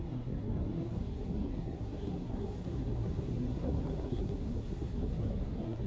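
Wind buffeting the microphone at the open door of a moving electric local train, over the steady running noise of the train on the track.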